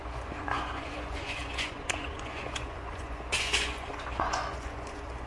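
Scattered soft rustles and clicks of people eating and handling food, the strongest a little past halfway, over a steady low hum.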